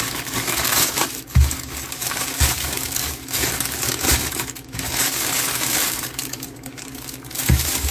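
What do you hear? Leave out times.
Plastic poly mailer and the plastic bag inside it crinkling and rustling as they are pulled open by hand, with a few dull thumps.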